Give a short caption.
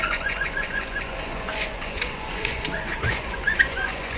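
Budgerigar chirping softly.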